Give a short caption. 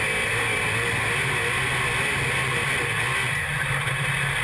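A Dirt Modified race car's V8 engine running hard at race speed, loud and steady, heard from inside the cockpit.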